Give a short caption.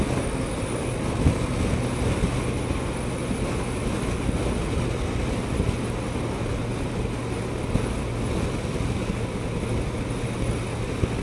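Suzuki GSX-S1000GT's inline-four engine running as the bike rides along, with wind and road noise.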